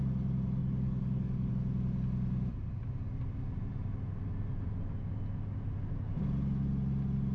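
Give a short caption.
Kenworth W900 dump truck's diesel engine heard from inside the cab while driving.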